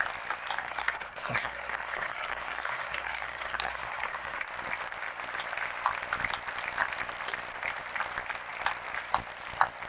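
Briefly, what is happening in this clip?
Audience applauding.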